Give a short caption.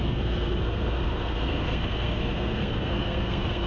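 Steady running noise of a moving vehicle: a heavy low rumble with a faint engine tone that drifts slowly up and down in pitch.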